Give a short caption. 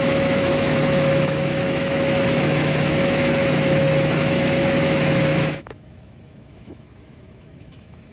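Heavy industrial machinery running loud and steady: a constant hum and rush of noise with a steady whine on top.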